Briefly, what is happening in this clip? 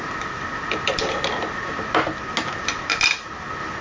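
Small steel workpiece clinking and knocking against a steel machine vise as it is handled: a scattered series of sharp metallic clicks, over a steady faint machine whine.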